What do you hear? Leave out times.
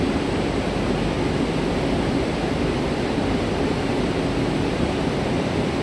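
Steady rumble of an electric commuter train pulling slowly into the platform.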